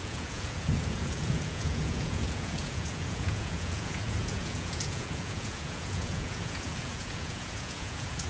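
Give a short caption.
Steady rain falling.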